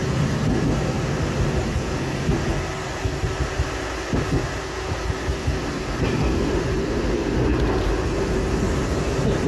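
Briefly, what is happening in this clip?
Inside a moving Pesa Swing low-floor tram.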